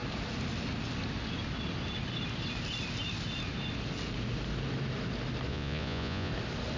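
Outdoor ambience: a steady low rumble and hiss, with a bird chirping in a quick series about one and a half to three and a half seconds in.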